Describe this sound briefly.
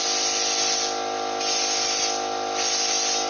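Air-fed canister spray gun spraying bedliner: a loud hiss broken by many brief pauses where the trigger is let go. A steady motor hum runs underneath.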